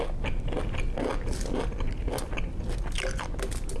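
Close-up crunchy chewing of a baked crinkle fry, a run of short, crisp crunches.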